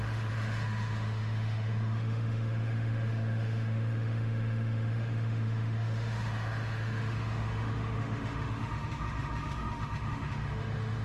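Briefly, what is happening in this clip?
1996 SeaDoo GSX's two-stroke engine idling steadily, out of the water, while its VTS trim is tested.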